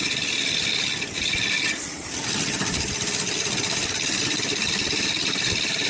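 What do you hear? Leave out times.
Wood lathe running while a hand-held turning tool cuts into a spinning laminated wood blank, giving a steady rough scraping hiss over the machine's hum.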